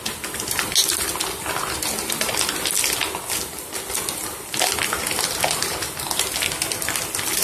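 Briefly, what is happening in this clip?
Soapy hands working thick lather from bar-soap slivers, a faint, irregular wet crackling and squishing with a few sharper clicks.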